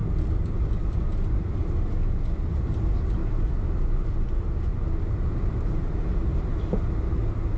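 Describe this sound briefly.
Boeing 747-400 landing rollout heard from inside the cabin at a window seat behind the wing.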